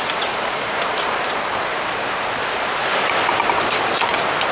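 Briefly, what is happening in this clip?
Sharp metallic clicks and rattles of a steel knife knocking and running across the wires of a hinged wire grill basket, in several scattered clusters.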